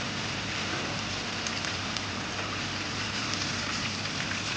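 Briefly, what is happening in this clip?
Honey-glazed chicken thighs sizzling in a pan: a steady hiss with a few faint clicks.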